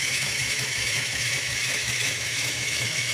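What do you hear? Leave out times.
Plarail Percy toy train's battery motor and gearbox whirring steadily while the engine is jammed against a stuck coach, straining without moving.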